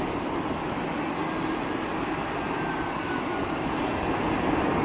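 Airbus A380's four jet engines on final approach with landing gear down: steady, even jet engine noise with a low hum, no sudden changes.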